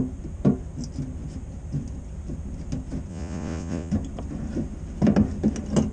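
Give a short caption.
Stainless steel sink being handled and pulled on by hand to bend a cut section: scattered knocks, taps and creaks of thin sheet metal. A loud rustling handling noise opens it.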